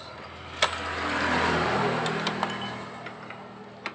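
A sharp metallic click about a second in, then a whirring rush that swells and fades over about two seconds with a few light clicks, as the exposed CVT parts of a Honda Vario scooter around the kick-starter gear are turned by hand.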